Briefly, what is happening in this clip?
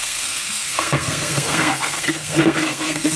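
Masala of dried red chillies, shallots and garlic being ground on a flat stone grinding slab with a hand-held stone roller: rough, repeated scraping and crushing strokes.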